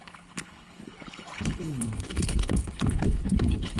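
Hooked redfish being landed beside a plastic kayak: after a quiet start, from about one and a half seconds in, a rapid run of sharp knocks, thuds and splashes as the thrashing fish is pulled alongside the hull and grabbed.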